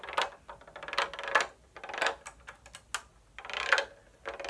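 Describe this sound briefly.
A small ball rolling across a LEGO baseplate maze and knocking against the plastic brick walls as the board is tilted: an irregular run of light clicks and short rattles.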